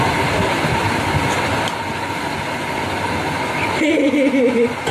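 Steady, even whirring noise of a small motor, with a faint constant tone in it. About four seconds in, a child's high voice cuts in over it.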